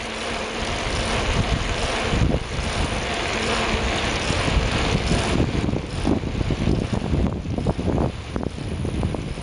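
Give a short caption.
Wind buffeting the microphone of a camera on a moving bicycle, in uneven gusts throughout.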